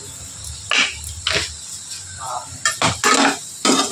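Slotted steel spoon knocking and scraping against a metal pan as soya chunks in thick masala are stirred: a couple of scattered clinks at first, then a quicker run of scrapes and clinks in the last second and a half.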